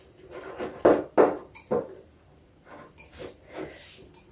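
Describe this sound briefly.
Wire whisk beating milk with cornflour and custard powder in a ceramic bowl, its wires clicking rapidly against the bowl. A few separate knocks come first.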